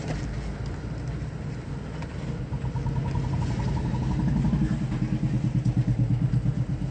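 A motor vehicle engine running: a steady low hum that grows louder in the second half, with a quick, even pulse.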